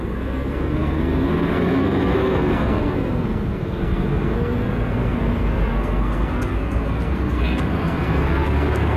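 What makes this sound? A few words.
bus engine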